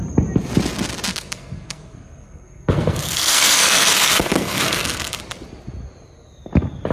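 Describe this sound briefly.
Consumer fireworks going off.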